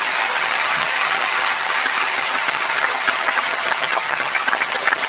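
Audience applause rising over the last held chord of the violin and string orchestra; the clapping grows denser and sharper about three seconds in.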